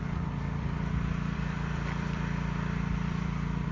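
A steady motor hum, a low even drone that does not change.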